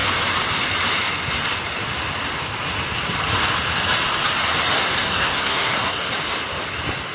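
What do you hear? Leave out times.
Freight train of stake wagons loaded with steel pipes rolling past: a steady rumble and hiss of steel wheels on rail, with repeated clicks of wheels crossing rail joints.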